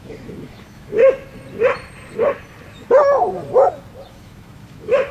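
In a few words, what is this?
dog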